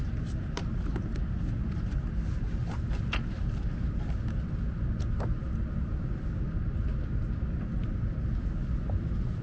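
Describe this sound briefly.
Steady low rumble inside the passenger cabin of an N700S Shinkansen Green car, with a few faint clicks from a magazine's pages being handled.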